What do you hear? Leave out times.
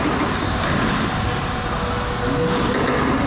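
Raymond R40TT electric reach truck being driven.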